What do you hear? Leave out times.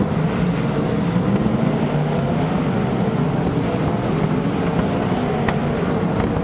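A field of winged sprint cars racing on a dirt oval, their V8 engines running hard in a loud, continuous din. Several engine pitches waver up and down as cars lift and accelerate through the turns.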